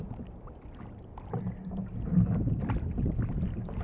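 Wind buffeting the microphone over a low rumble, with small water slaps and splashes against the plastic hull of a fishing kayak at sea, and a louder rush of splashing near the end.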